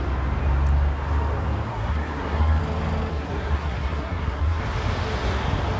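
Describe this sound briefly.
City street traffic: a steady low rumble of passing cars.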